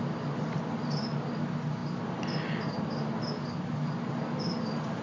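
Cricket chirping in short, high chirps roughly once a second, over a faint steady low hum.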